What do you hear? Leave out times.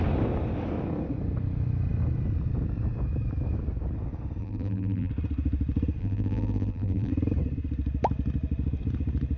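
Honda CRF250L dirt bike's single-cylinder four-stroke engine running while the bike is ridden.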